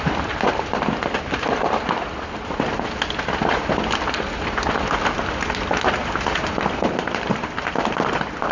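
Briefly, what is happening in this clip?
Large industrial building fire crackling, with dense, irregular sharp pops and snaps.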